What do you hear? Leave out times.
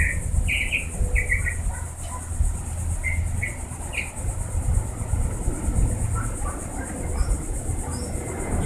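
Small birds chirping in quick clusters of short notes, over a steady high-pitched insect drone.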